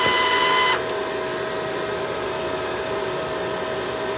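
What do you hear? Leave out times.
MIG welder's wire-feed motor whining as the torch trigger is pressed, over the machine's steady hum; the drive roll is not turning the flux-core wire because the tension arm is set too tight.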